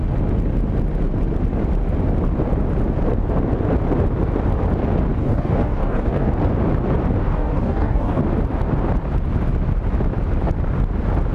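Steady, loud rush of wind buffeting a GoPro's microphone on a moving vehicle, mixed with road noise.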